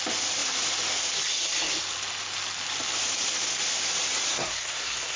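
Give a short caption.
A pot of sausage and aubergine curry sizzling with a steady hiss.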